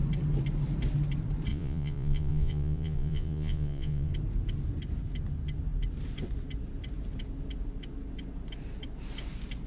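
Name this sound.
car engine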